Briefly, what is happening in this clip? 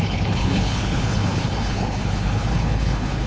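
Steady low rumble of engine and road noise inside a moving car.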